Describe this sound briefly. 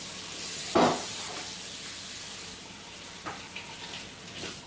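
Eggs frying in a pan on the stove.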